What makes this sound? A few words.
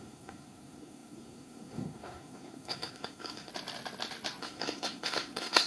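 Rubik's cube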